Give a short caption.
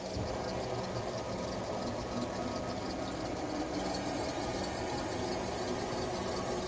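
Mollart three-spindle CNC gundrill running: a steady machine hum with several held tones over a hiss.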